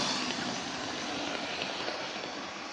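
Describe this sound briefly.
A train passing through the station without stopping.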